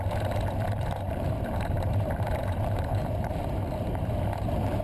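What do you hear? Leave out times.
Steady rumble and rattle of a mountain bike riding fast on a dirt road, picked up by a camera mounted on the bike or rider.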